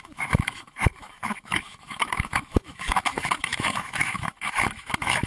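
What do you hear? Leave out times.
A GoPro Hero2 in its waterproof housing, hung loosely under a running Doberman's chin, clattering and knocking irregularly with the dog's strides, with brief lulls in between.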